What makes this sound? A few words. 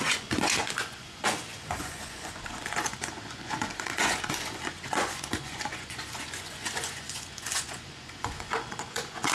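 card packs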